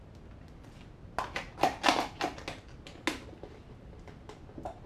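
Rummaging in a box and bag of small model-locomotive parts: a quick run of sharp plastic clicks and rustles starting about one and a half seconds in, then a few lighter clicks.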